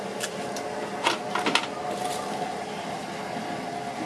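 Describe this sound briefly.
Metal tongs clicking against a metal grill grate as onions roasting on it are turned.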